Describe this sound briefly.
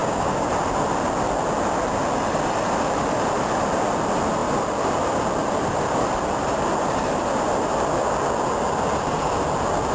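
Steady roar of a rough, stormy sea breaking along a seawall, mixed with wind.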